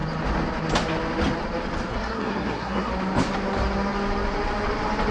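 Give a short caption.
Narrow-gauge electric tram running along the line: a steady motor whine that slowly rises in pitch as it gathers speed, over a running rumble, with the wheels clicking sharply over rail joints a few times.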